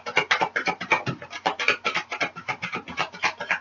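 A deck of oracle cards being shuffled by hand: a rapid, uneven run of card flicks and slaps, several a second, that stops abruptly near the end.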